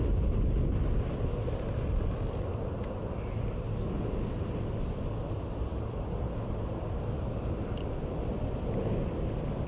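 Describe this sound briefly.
Steady low rumble of road traffic, with a few isolated sharp clicks.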